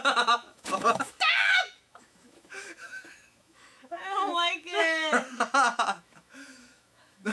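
A man and a woman laughing nervously and letting out squeals and wordless exclamations in several bursts, the loudest about one and a half seconds in and a longer stretch past the middle.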